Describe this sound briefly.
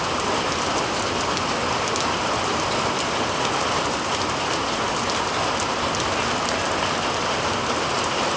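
Heavy rain falling steadily, an even hiss.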